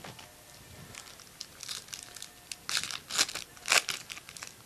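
Shiny foil trading-card pack wrappers crinkling and tearing as packs are ripped open. It comes as a quick run of sharp crackles from about two seconds in, loudest near the end.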